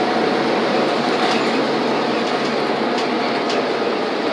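City transit bus cabin noise while driving: steady engine and road noise with a faint whine, and a few light rattling clicks.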